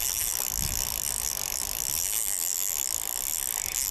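Spinning reel's gears and drag ratcheting as line is worked against a hooked fish on a bent rod, with wind rumbling on the microphone.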